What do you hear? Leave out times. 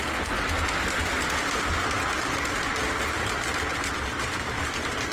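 O-gauge model train running on the layout track, its wheels clicking and rumbling over the rails.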